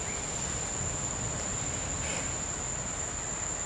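Insects singing in the forest: one steady, unbroken high-pitched tone over a low background rumble, with a brief scratchy sound a little past halfway.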